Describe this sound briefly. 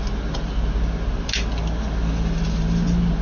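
Old French Ackermann automatic knives: their spring-driven blades snapping into place with sharp metallic clicks.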